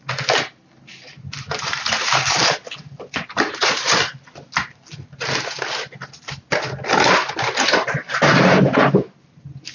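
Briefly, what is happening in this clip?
A hockey card hobby box being opened and its packs torn apart by hand.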